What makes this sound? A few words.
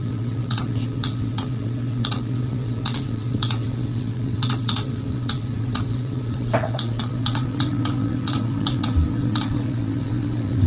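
computer mouse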